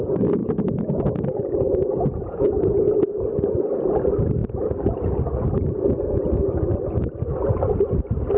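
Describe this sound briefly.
River current heard through a submerged camera: a muffled low rumble with many small knocks.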